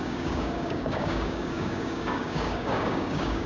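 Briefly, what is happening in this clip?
Pottery factory work sounds.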